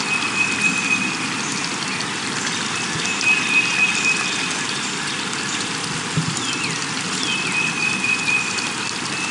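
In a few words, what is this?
rain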